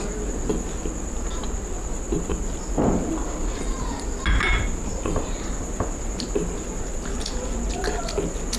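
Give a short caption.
Light clinks and taps of a glass bowl against a plate.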